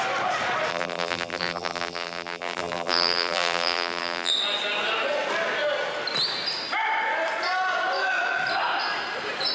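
Basketball game in an echoing gym: the ball bouncing on the hardwood court and sneakers giving short high squeaks, over steady voices from players and spectators.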